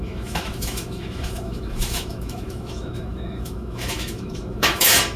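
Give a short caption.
Kitchen handling sounds: scattered light clicks and rustles as a foam plate is picked up and handled.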